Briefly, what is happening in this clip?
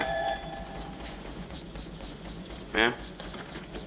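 Bird-like animal calls.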